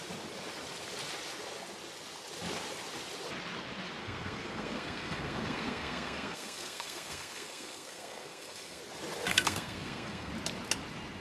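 Steady outdoor wind and surf noise, changing in tone a few times, with a few sharp clicks about two-thirds of the way through.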